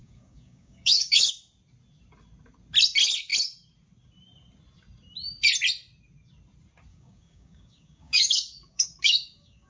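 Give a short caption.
Caged lovebirds chattering.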